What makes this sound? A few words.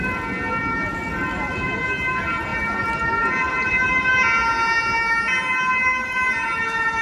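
siren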